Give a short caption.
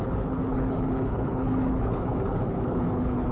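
Car driving along a road: steady engine and road noise, with a low hum that comes and goes.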